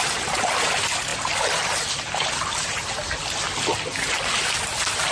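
Rainwater running and trickling over a flooded lane after heavy rain: a steady wash of water.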